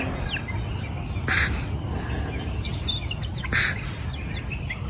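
Young chicks peeping faintly: many short, high, falling chirps, with two brief rustling noises about one and three and a half seconds in.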